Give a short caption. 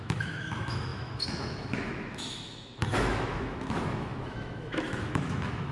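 A basketball bouncing again and again on a gym floor, in irregular knocks.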